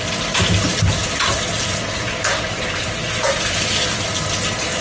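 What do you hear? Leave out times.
Kitchen faucet running steadily into a stainless steel sink while things are washed.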